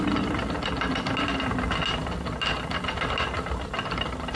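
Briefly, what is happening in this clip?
Wooden spinning wheel running steadily as merino wool is spun, its turning wheel, flyer and bobbin giving a regular, rhythmic clicking and rattling.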